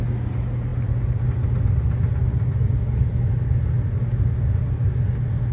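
Gas furnace running: a steady low hum and rumble from the blower. The blower wheel is shaking, and its vibration is carried into the sheet-metal ductwork.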